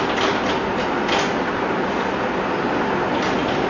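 Steady room hiss during a pause in speech, with a few faint, brief scratchy sounds.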